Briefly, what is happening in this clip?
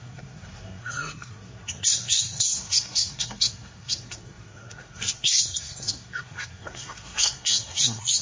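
Baby macaque screaming in distress.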